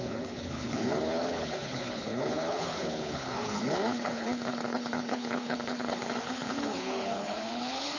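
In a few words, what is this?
race car engine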